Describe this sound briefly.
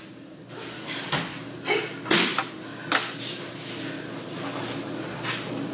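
Aikido sword-taking practice on tatami mats.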